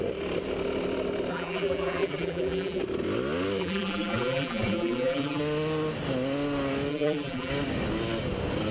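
Dirt bike engine running under load while riding, its pitch climbing and dropping several times from about three seconds in as the rider accelerates and changes gear.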